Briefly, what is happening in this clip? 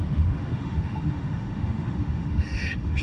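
Road noise inside a moving car's cabin: a steady low rumble of tyres and engine, with a faint hum.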